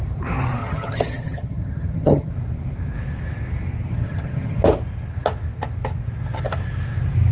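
Metal knocks and clinks from a steel pry tool and tongs striking and working a steel muffin tin to pop a freshly cast aluminum ingot out of it. Three loud knocks come about two and a half seconds apart, with lighter clicks between.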